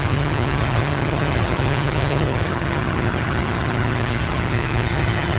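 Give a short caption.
Paramotor engine and propeller running steadily in cruising flight, a constant loud drone.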